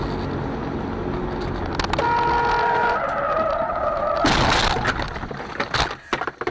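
Car engine and road noise heard from inside the cabin. About one and a half seconds in, tyres begin screeching with a falling pitch. About four and a half seconds in comes a loud crash of the collision, followed by scattered knocks and rattles.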